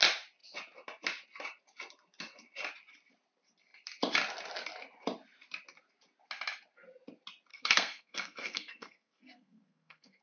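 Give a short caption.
Plastic housing and battery pack of an Electrolux Ergorapido cordless stick vacuum being handled and pried apart: irregular clicks, knocks and short scrapes of hard plastic, with brief pauses between.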